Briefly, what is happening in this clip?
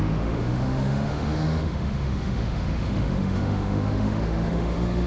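The riding motorcycle's engine rising in pitch several times as it pulls away and speeds up in slow city traffic, over a steady low rumble and the noise of surrounding vehicles.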